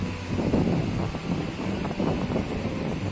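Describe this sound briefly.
Wind buffeting the phone's microphone at the seashore: an uneven low rumble that swells and drops in gusts.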